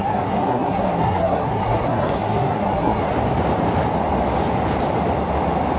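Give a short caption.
Freight train hauled by an EF81 electric locomotive going through a station.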